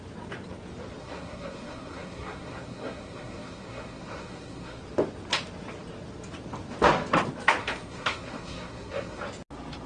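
A dog whimpering and whining over a steady background hiss, with a run of louder, sharp sounds about six and a half to eight seconds in.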